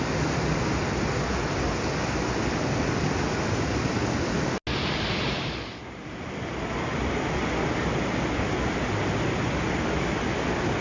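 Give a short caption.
Steady rushing of a river and a small waterfall pouring over rocks.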